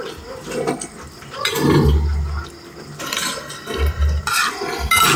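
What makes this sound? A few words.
cutlery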